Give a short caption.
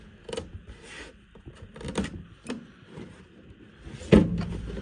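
Wooden instrument case being handled in a steel tool-chest drawer: scattered small clicks and scrapes.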